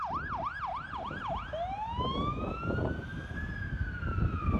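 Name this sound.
siren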